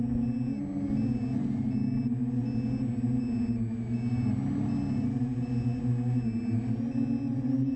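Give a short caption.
The four electric motors and propellers of a TBS Discovery Pro quadcopter, picked up by the camera on board: a loud, steady drone whose pitch wobbles up and down as the motors speed up and slow down.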